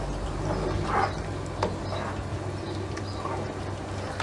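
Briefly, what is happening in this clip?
A wooden spoon stirring a thick milk-and-flour cod sauce in a frying pan over low heat, with soft scrapes and occasional light clicks of the spoon against the pan. A steady low hum runs underneath.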